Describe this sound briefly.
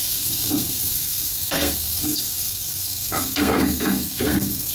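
Hot oil sizzling in a frying pan, a steady hiss.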